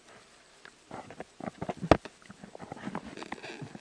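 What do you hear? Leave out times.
Light taps and knocks with some rustling as a cat walks about on a table among papers and a plastic bag.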